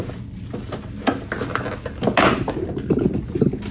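Light rustling and tapping of takeout food packaging being handled on a table, with a louder crinkle about two and a half seconds in.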